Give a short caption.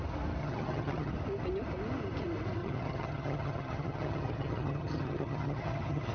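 Motorbike engine running steadily at cruising speed while riding, with a faint whine that drifts slowly in pitch, under heavy rushing wind noise.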